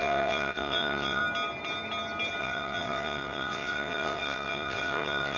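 Diesel switcher locomotive running steadily, a constant hum with a higher steady whine over it.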